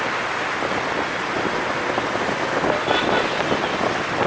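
Wind rushing over the microphone with the steady road and engine noise of a moving motorbike.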